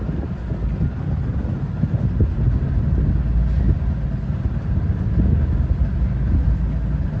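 An outrigger (bangka) boat under way: its engine running with wind buffeting the microphone, a loud, steady low noise that flutters irregularly.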